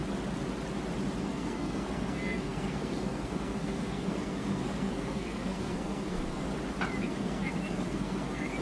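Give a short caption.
Steady hiss with a low, even hum underneath, broken by a handful of short, sharp clicks.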